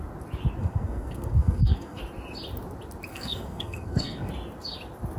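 Goldfinches and other small garden birds twittering in short chirps throughout, with a few low thumps, the loudest about one and a half seconds in.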